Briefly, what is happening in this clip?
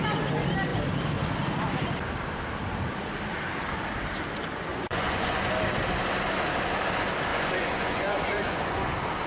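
Busy city street traffic: engines and tyres passing steadily, with a few short vehicle horn toots.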